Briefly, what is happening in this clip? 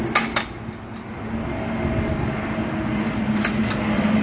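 Handling of a pole-mounted flat-mop window-cleaning tool.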